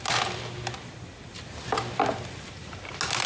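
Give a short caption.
Gloved hands working a succulent's root ball.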